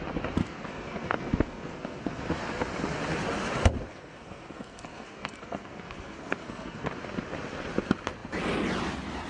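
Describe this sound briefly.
Explosive volcanic eruption.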